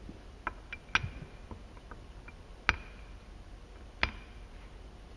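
Scattered light clicks and knocks as roller weights are set one by one into the greased ramps of a Yamaha Viking's CVT primary clutch: a few faint ticks in the first two seconds, then sharper clicks about three seconds and just over four seconds in.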